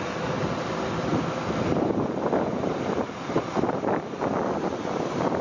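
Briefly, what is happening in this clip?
A 1999 Ford F450 truck running, heard from inside the cab as a loud, steady rushing noise.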